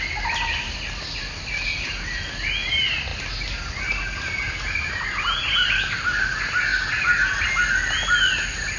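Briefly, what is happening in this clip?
Wild birds chirping and chattering.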